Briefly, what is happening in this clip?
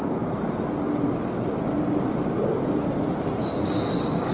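Steady low noise of a railway station with trains around.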